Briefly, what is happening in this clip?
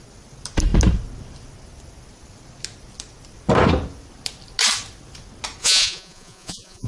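Binding tape being pulled off its roll and torn in a string of short rasps, about a dozen.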